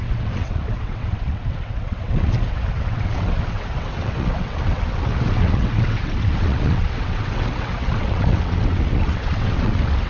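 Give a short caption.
Strong wind blowing across open fell country and buffeting the microphone: a steady rumble with a dense rushing hiss over it.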